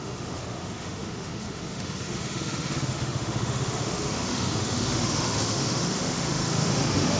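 Street traffic with a vehicle engine running close by, getting louder about two and a half seconds in.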